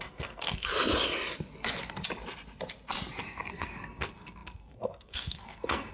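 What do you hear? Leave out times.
Close-up eating sounds of a man slurping up jjajangmyeon noodles in black bean sauce and chewing them wetly. Several long slurps stand out.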